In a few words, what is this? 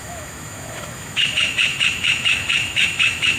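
kingfisher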